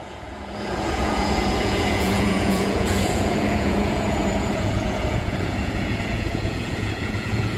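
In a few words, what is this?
train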